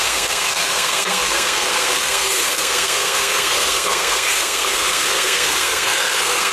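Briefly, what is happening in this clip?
Curry-coated boneless chicken thigh pieces sizzling in hot oil in a steel pot, a steady frying crackle.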